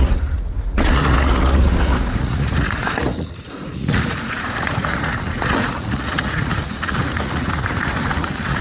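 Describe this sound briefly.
Mountain bike rolling fast down a dirt and gravel trail: heavy wind buffeting on the action camera's microphone over tyre noise, with steady clicks and rattles from the bike.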